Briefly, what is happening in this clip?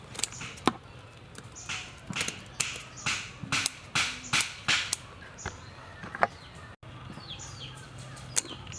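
Scissors snipping through the shells and feelers of live river prawns.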